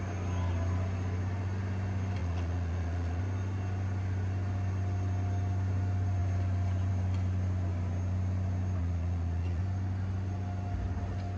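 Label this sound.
bulldozer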